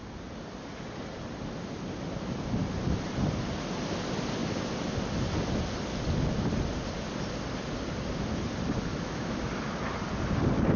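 Wind buffeting the microphone over the low, steadily rising sound of a 15-inch-gauge steam locomotive approaching along the line; no horn sounds.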